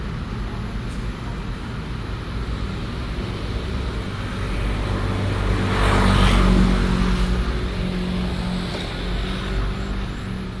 in the park, Birds call, Binaural recordings, Sony PCM D100+ Soundman OKM II